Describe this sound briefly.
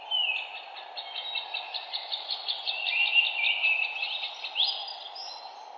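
Several songbirds singing in a spring forest, overlapping phrases of quick repeated chirps and trills, over a steady background hiss.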